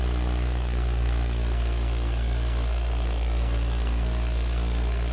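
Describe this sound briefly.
Swaraj 855 FE tractor's three-cylinder diesel engine running steadily under heavy load, hauling two disc harrows through ploughed soil.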